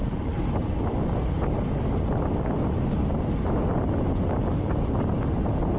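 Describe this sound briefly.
Wind rushing over the microphone of a camera on a racing bicycle, a loud, steady, low rumble.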